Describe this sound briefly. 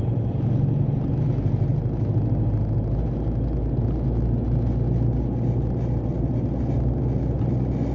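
A heavy truck's diesel engine drones steadily, heard from inside the cab while driving, with a low pitch that shifts a little as it goes.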